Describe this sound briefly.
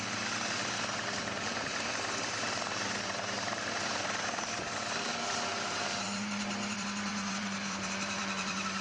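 Homemade single-seat helicopter running: its small piston engine and spinning rotor make a steady drone.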